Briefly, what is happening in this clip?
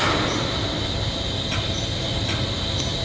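Steady machine running noise.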